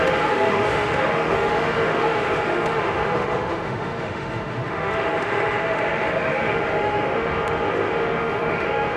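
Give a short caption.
A locomotive sounding two long, steady chime blasts.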